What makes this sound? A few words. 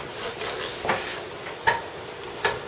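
kitchenware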